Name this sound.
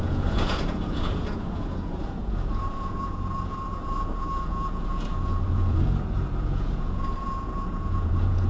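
bus engine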